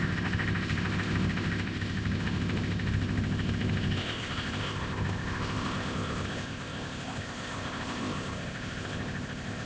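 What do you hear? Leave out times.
Loud, steady street noise: a crowd of people talking over one another, mixed with motor vehicles running.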